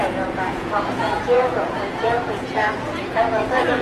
Kaohsiung Station, Taiwan - Railway platforms